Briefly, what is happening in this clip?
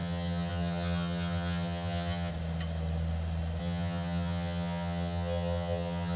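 Bobcat S220 skid steer's diesel engine running steadily.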